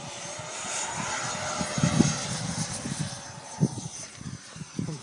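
Electric ducted fan of a fibreglass RC Viperjet model at full power on its takeoff run: a high rushing whine that swells, peaks about two seconds in, then fades. Gusty wind buffets the microphone underneath.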